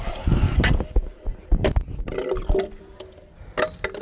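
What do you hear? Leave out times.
Stunt scooter rolling and grinding on concrete and metal coping: a steady wheel rumble broken by many sharp clacks and clinks as the deck, wheels and bars strike the coping and ground, a few of them ringing briefly.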